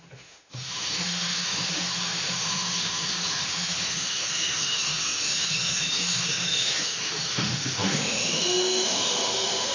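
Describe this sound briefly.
Scattered clicks, knocks and rubbing from hand work on a plywood table saw fence.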